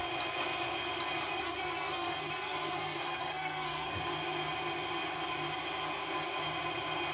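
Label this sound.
meat grinder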